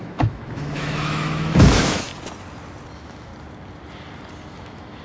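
A car's engine runs and grows louder as it lurches forward, then a loud crash about two seconds in as the car smashes into a wall. A sharp knock comes just before the engine picks up.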